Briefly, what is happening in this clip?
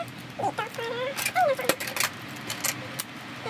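Paper and sticky tape being handled at a table: scattered crackles and sharp clicks of paper rustling and tape being worked off the roll.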